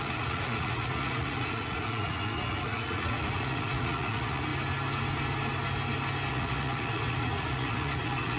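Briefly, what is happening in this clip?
Electric mixer running steadily as it kneads bread dough, working flour, butter and oil together before the liquids go in.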